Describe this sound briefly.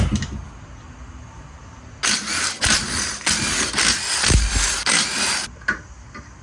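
Metal tools and engine parts clinking and knocking as a small single-cylinder engine is taken apart on a workbench.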